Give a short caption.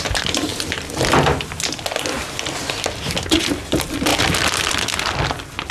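Raw shredded beef and diced chicken being handled in plastic bags and a pot: wet squelching and sloshing of the meat with plastic-bag rustling, an irregular run of small wet clicks and rustles.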